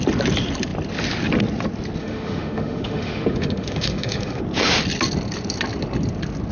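Handling noise of a striped bass being held down and unhooked on a plastic kayak deck: scattered sharp knocks and clicks against the hull and gear, with a short burst of noise about four and a half seconds in.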